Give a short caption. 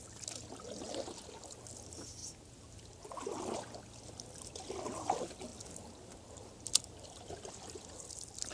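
Canoe paddle strokes.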